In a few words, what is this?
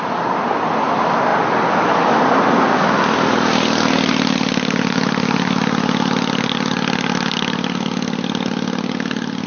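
traffic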